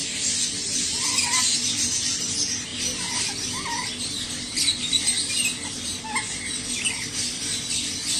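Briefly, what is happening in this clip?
Rainbow lorikeets chattering: a continuous stream of short, high squeaks and chirps.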